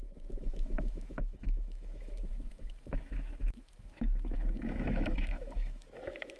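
Underwater sound picked up by a diver's camera at night: a steady low rumble of water moving past the housing, with scattered sharp clicks and knocks and a burst of bubbling about four and a half seconds in.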